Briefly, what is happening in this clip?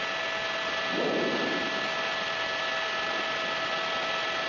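Steady hiss with a faint electrical hum and a few thin steady tones, the background noise of an open audio feed.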